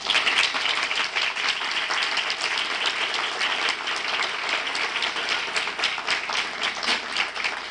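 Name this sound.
applause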